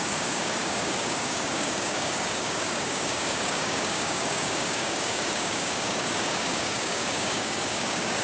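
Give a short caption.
Turbulent mountain river rushing over rocks in white-water rapids.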